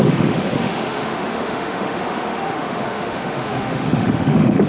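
Steady rushing of wind and road noise heard from inside a car in a storm, with a few louder gusts near the end.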